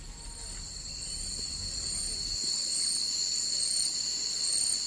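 Rainforest insects calling in a steady, shrill chorus, with a higher note pulsing on and off a little faster than once a second; it grows louder over the first few seconds.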